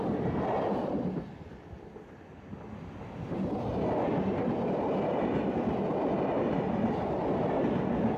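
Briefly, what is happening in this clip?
A locomotive-hauled passenger train, led by a red electric locomotive, approaches and passes at speed close to the track. Its wheels click over the rail at an even rhythm.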